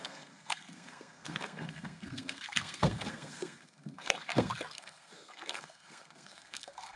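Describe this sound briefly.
Irregular knocks and clatters against a canoe's hull.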